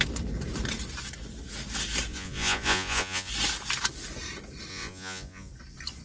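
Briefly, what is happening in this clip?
A bite into a crispy fried chicken sandwich.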